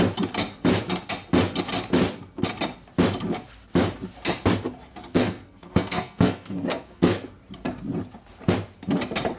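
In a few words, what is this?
hammer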